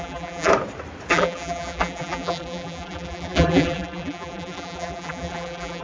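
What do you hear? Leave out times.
Scattered clicks and metallic clinks of a ratchet and socket undoing the battery hold-down nuts, and of the steel bracket and J-hook rods being lifted out.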